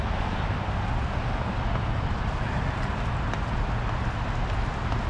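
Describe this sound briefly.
Snowy city street ambience heard while walking: a steady low rumble of wind on the microphone under a haze of traffic noise.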